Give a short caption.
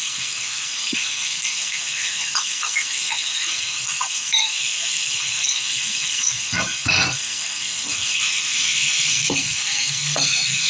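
Minced meat and onions sizzling in oil in a non-stick frying pan as tomato paste is stirred in, with a wooden spoon scraping and knocking against the pan.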